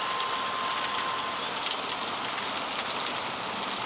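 Heavy rain pouring down steadily. A steady high beep-like tone runs for about the first second and a half, then stops.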